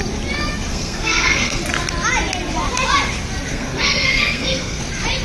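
Children's voices and calls in the background, with a few sharp clicks in the middle.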